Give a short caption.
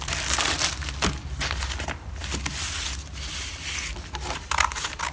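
Crumpled kraft-paper wrapping being opened and handled: irregular crinkling and rustling of stiff paper as a package is unwrapped.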